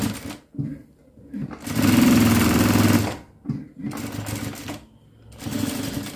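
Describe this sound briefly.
Zoje industrial sewing machine stitching cotton fabric in stop-start runs.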